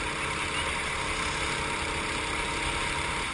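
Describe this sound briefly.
Go-kart engine running hard through a lap.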